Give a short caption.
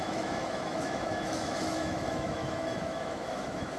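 Class 66 diesel locomotive with its EMD two-stroke engine working past on a freight train. Early on there is a dense rumble of wheels over the track with a few sharp squeals.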